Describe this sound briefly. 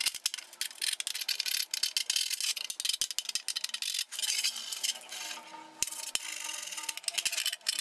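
Steel tow bar being filed by hand: quick, repeated rasping strokes of a metal file.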